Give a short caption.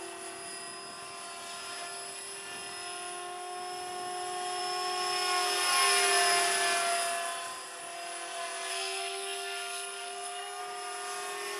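500-size electric RC model helicopter, built on a T-Rex 500 with a four-blade main rotor and a brushless motor, flying circuits: a steady whine of motor and drive with rotor noise.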